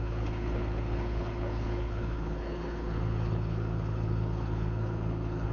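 Carrier central air-conditioner outdoor condensing unit running close up: a steady hum from the compressor with the even whir of the condenser fan. Its condenser coil is wetted down with cold well water, which brings the high head pressure down and quiets the compressor.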